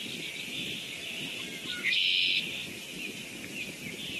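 Birds calling steadily in rain, over a low rough patter, with one loud, buzzy trilled call lasting about half a second halfway through.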